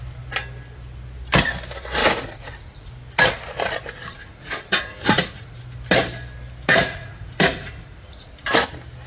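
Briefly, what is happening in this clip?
Digging tool working a planting hole in rocky soil.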